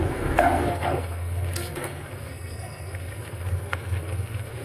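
Gas stove burner running under a pot of curry simmering near done, a low steady rumble with faint hiss.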